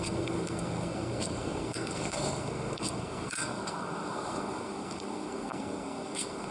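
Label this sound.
pen handling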